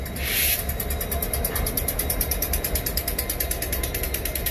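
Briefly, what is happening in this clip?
Diesel locomotive of a freight train running as the train pulls away, with a steady low rumble.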